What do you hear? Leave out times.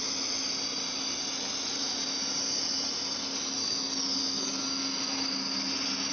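A PP-R plastic pipe extrusion line running: the steady, high-pitched hiss and whine of its motors, fans and pumps, with a faint low hum underneath.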